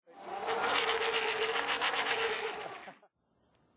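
A loud, steady mechanical whir with one constant whine running through it. It cuts off abruptly a little over three seconds in, and a brief faint noise follows.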